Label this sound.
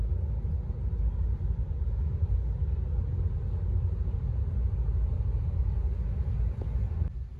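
ferry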